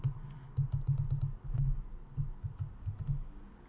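Typing on a computer keyboard: an irregular run of key clicks, with one louder key strike a little under two seconds in.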